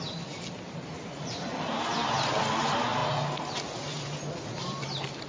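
Outdoor ambience with a few short, high, falling bird chirps spread through it, over a low steady hum. A soft rush of noise swells and fades between about one and a half and three and a half seconds in.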